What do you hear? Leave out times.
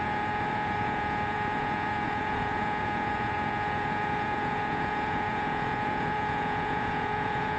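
Sport motorcycle's engine held at high revs near top speed, around 280–300 km/h: a steady high-pitched whine that climbs slightly in pitch, with wind rushing over the bike.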